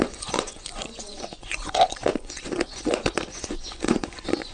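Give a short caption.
A person biting and chewing something brittle and dry.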